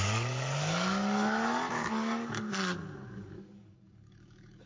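SUV engine revved hard under load on a steep dirt climb, its pitch rising steadily for about two seconds, holding, then dropping away, with wheels spinning and throwing dirt. A few sharp knocks come around two to three seconds in.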